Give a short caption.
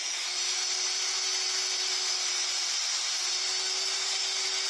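Electric diamond core drill running steadily under load, its water-fed core bit cutting a hole through a wall, with a constant motor whine.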